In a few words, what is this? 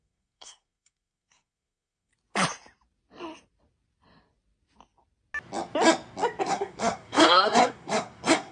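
infant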